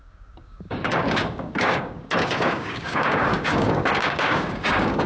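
A new sheet-metal roofing panel scraping and rattling against old, thin corrugated roofing as it is worked into place. The loud, irregular metal clatter with sharp knocks starts about half a second in and stops suddenly just before the end.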